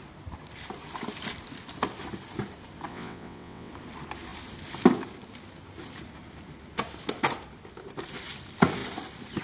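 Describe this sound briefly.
Clear plastic wrapping crinkling and rustling as it is handled, mixed with scattered sharp clicks and knocks from the plastic housing and loose screws being handled.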